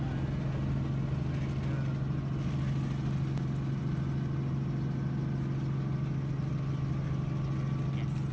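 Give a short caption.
Helicopter's engine and rotor running steadily, heard from inside the cabin as a loud, even low drone while the helicopter flies low over the airfield.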